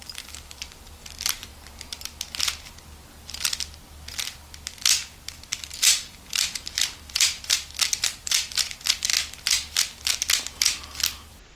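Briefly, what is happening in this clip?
Layers of a 3x3x3 Rubik's cube being turned in a repeated fingertrick sequence (L' U L U').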